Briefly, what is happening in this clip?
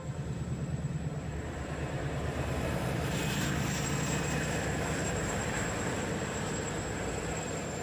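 Pacific National 81 class diesel-electric locomotive 8102, with its EMD V12 two-stroke engine, pulling away with a loaded train.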